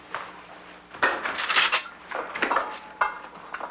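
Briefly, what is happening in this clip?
Irregular knocks, bumps and rattles of a door and a canister vacuum cleaner and its hose being handled.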